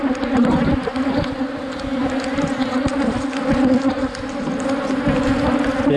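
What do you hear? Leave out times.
Steady buzzing hum of a colony of Africanized honey bees swarming over an opened hive, with scattered light clicks.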